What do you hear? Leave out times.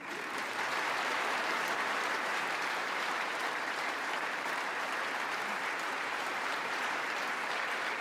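A large audience applauding steadily.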